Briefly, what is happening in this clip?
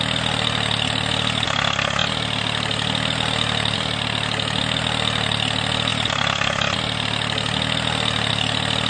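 Tractor engine running steadily at an even pace, with no revving.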